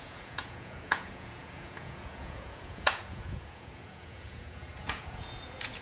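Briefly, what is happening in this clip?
Spring-loaded speaker-wire push terminals on a Sony CFS-1133S boombox circuit board being pressed and let go, giving a scattering of sharp plastic clicks over a low rumble of handling.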